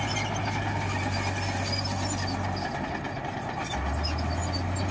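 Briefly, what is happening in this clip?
Heavy diesel engine of earthmoving machinery running hard.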